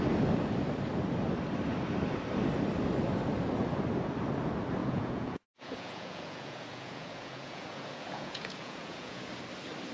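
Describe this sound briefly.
Vehicle engine, tyre and wind noise while driving on a rough, potholed road: a steady rumble.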